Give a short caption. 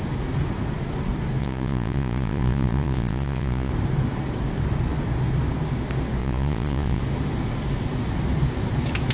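Steady in-cabin road and engine noise of a Suzuki car driving through a road tunnel, a low rumble.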